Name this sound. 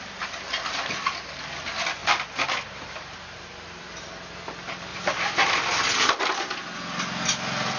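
lawn mower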